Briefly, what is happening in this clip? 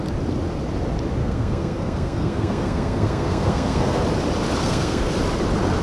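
Ocean surf washing over shore rocks, swelling in surges as waves break, with wind buffeting the microphone.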